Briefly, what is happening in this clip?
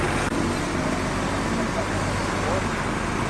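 Street traffic: motorbike and vehicle engines running, a steady low engine hum under a general roadway noise, with voices in the background.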